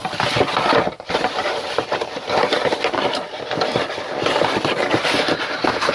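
Cardboard model-kit box being handled: the lid fitted back over the bagged plastic parts and the box turned over, giving a run of rustles, scrapes and light knocks, one a little louder about half a second in.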